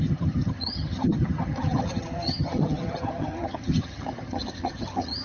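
Free-ranging farmyard chickens clucking and calling, with a drawn-out wavering animal call about one and a half seconds in, a few short high chirps, and a sharp knock about a second in.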